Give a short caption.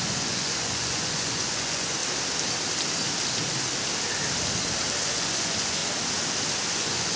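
Heavy rain pouring steadily onto clay-tiled roofs, trees and a flooded street: a constant, even hiss that neither builds nor eases.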